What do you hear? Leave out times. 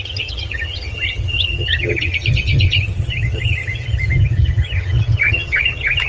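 Songbirds chirping and calling in many short, quick, repeated notes.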